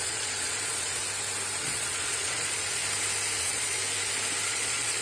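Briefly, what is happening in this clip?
Chopped vegetables (beans, carrot, capsicum) frying in oil in a pan: a steady sizzle.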